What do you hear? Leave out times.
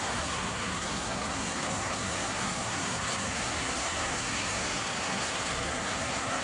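A John Deere combine harvester and a John Deere 8RX tracked tractor running close by in a steady, loud machinery drone of engines and threshing gear.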